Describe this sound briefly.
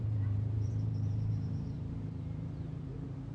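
Steady low motor hum.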